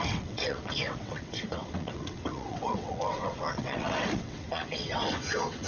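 A person whispering faintly.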